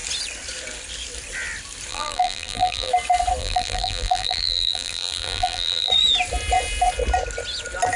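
Water gurgling and splashing in a run of short, irregular bloops, with two brief high whistling calls in the middle.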